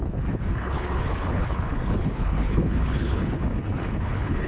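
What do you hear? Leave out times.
Car driving, heard from inside the cabin: steady engine and road noise, with some wind buffeting the microphone.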